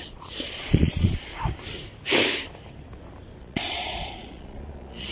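A person breathing close to the microphone: a few short, hissing exhales at irregular intervals, with some low thumps of wind or handling on the mic about half a second in.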